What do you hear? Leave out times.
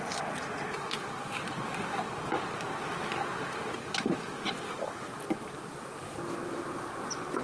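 Knife slicing a banana on a wooden cutting board.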